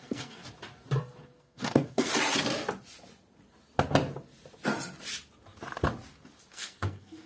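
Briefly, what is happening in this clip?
Laundry being loaded by hand into a front-loading washing machine: cloth swishing, with an irregular series of knocks and thunks from handling the machine's door and detergent drawer.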